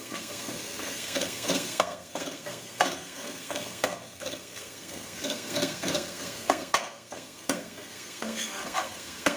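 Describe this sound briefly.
Spatula stirring and scraping a tomato-onion masala sizzling in a non-stick frying pan, with many quick knocks of the spatula against the pan.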